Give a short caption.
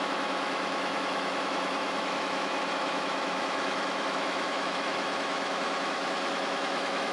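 Heidelberg Mercury web offset press running in production: a loud, steady mechanical din of rollers and drives with several constant whining tones.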